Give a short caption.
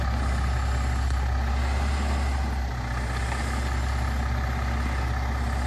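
Range Rover Velar 3.0 V6 engine running at low speed as the SUV crawls over a wet gravel track, giving a steady low hum.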